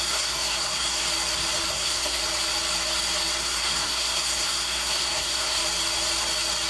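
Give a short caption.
Van Norman 777 boring bar running, its spinning cutter taking metal off the wall of an engine cylinder to bore it 40 over. A constant machine whine with a steady high-pitched tone.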